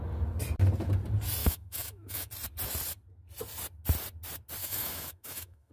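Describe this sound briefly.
A cordless impact driver runs as the air cleaner's wing nut is spun off.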